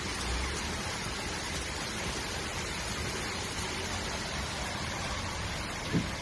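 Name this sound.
rain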